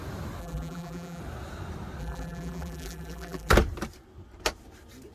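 Steady wind and surf noise, then a camper van door shut with one loud thud about three and a half seconds in, followed by a lighter latch click about a second later.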